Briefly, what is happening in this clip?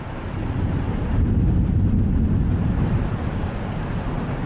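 Heavy rain pouring down steadily, with deep low rumbles swelling up several times.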